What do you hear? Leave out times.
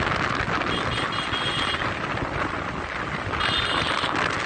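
Wind buffeting the microphone on a moving TVS Raider 125 motorcycle, its single-cylinder engine running underneath. The rushing noise stays loud and steady throughout.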